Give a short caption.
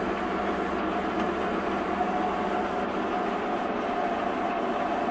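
Dean Smith & Grace 13 x 30 lathe running with its spindle under power: a steady mechanical whine from the headstock gearing and motor, with several held tones.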